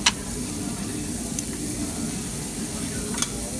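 Sliced pork belly sizzling steadily on a tabletop Korean barbecue grill. Metal tongs click against the grill plate a few times, with two quick clicks just after the start, another about one and a half seconds in, and one near the end.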